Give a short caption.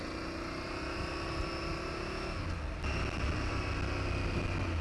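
Aprilia Tuareg 660's parallel-twin engine accelerating, its note rising in pitch.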